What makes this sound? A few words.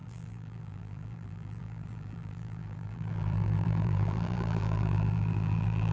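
dump truck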